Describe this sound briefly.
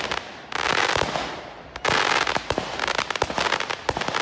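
Professional fireworks display.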